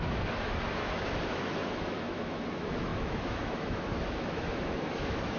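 Surf washing onto the beach, a steady rush of noise, with wind on the microphone.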